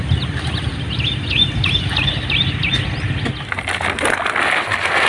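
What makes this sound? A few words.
water sloshing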